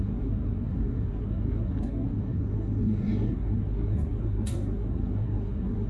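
Steady low hum of room noise, with a short low voice-like murmur that slides down in pitch about two and a half seconds in, and a few faint clicks.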